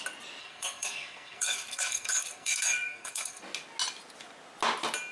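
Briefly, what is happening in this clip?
Steel spoon scraping and tapping inside a stainless-steel mixer-grinder jar, scooping out ground spice, with a run of metallic clinks that ring briefly.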